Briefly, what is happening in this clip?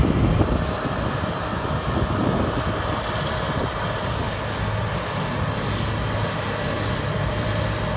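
Claas Lexion 570+ combine harvester cutting spring barley.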